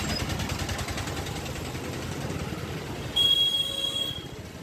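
Busy market-street hubbub of crowd and traffic noise. A vehicle horn sounds once for about a second, a little past the middle.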